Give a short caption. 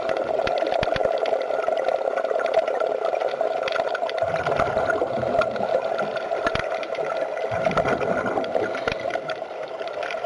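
Underwater sound picked up through a camera housing: a steady hum.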